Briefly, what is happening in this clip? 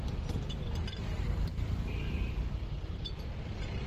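Metal parts clinking and clicking irregularly as a metal housing and loose components are handled and worked apart by hand, over a steady low rumble.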